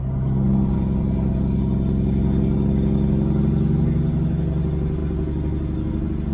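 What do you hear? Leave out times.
Semi truck's diesel engine pulling under load, getting louder as it goes.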